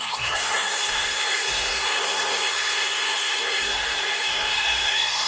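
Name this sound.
router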